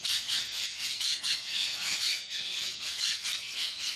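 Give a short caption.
Many birds in a bird shop chirping and squawking together, among them parrots such as conures, forming a dense, unbroken chatter of short shrill calls.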